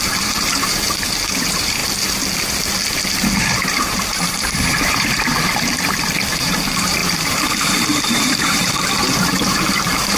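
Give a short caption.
Underwater sound of scuba divers breathing: a steady hiss with several bursts of bubbling as exhaled air leaves the regulators.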